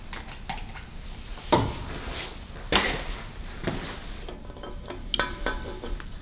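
Metal engine parts and hand tools being handled on a workbench: light clinks and knocks, two sharper knocks about one and a half and two and a half seconds in, and a short metallic ring a little past the middle.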